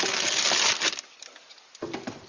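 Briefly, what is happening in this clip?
Plastic produce bags crinkling and rustling as vegetables are rummaged through in a fridge drawer, in two stretches.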